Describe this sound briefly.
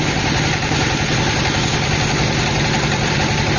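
Large band sawmill running, its vertical blade ripping lengthwise through a big log, with a steady mechanical drone.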